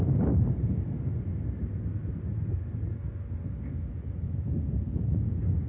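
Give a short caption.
Wind buffeting the microphone over a low, steady rumble from a boat at sea.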